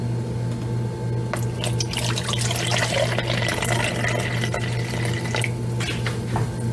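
Vinegar poured from a plastic gallon jug into a plastic measuring cup: a faint trickling splash lasting about three seconds, with a light knock just before the pour and another as it ends.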